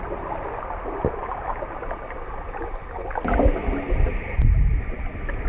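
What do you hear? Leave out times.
Muffled underwater noise heard through a camera housing: rushing and gurgling water with streams of air bubbles from the divers' regulators.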